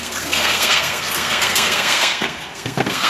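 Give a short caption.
Wheeled excavator's diesel engine running under a dense din of crunching and scraping, as its bucket tears apart the marquee's metal roof sheeting and frame.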